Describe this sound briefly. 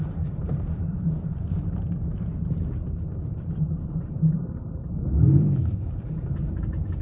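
Van engine and tyre noise heard from inside the cabin as it is driven slowly.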